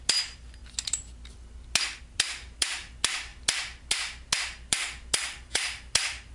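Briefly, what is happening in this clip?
Steel hammer blows on a bolt set through an inexpensive drill chuck, driving the chuck body out of its sheet-metal outer sleeve.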